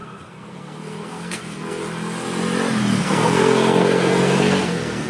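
Motor scooter driving past: its engine grows louder as it approaches, is loudest about three and a half seconds in, then fades as it goes away.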